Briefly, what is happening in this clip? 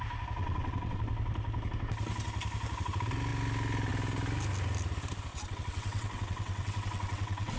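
Royal Enfield Himalayan 411's single-cylinder engine running as the motorcycle rides over a wet, rutted gravel road.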